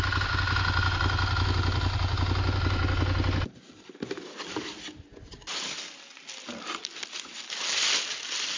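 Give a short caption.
Ducati Scrambler Desert Sled's air-cooled 803 cc L-twin engine running steadily.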